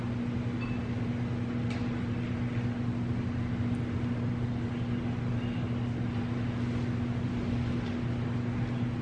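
Steady low electrical hum from a household appliance or ventilation running, with a faint click about one and a half seconds in.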